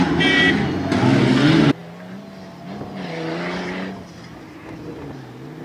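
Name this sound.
car engine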